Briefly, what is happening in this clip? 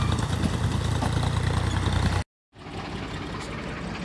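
Tractor diesel engines running while a corn picker's raised hopper empties cobs into a trailer. After a short break, a tractor engine idles while its tipping trailer unloads corn cobs onto a pile, with a couple of sharp knocks.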